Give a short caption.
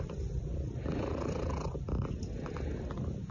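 Persian cat purring steadily while being stroked, a low continuous rumble.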